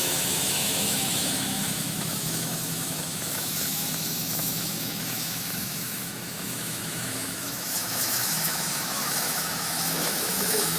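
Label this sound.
cutting torch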